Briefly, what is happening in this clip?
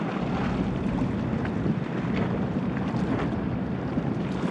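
A boat's engines running with a steady low drone, under the rush of water and gusts of wind on the microphone.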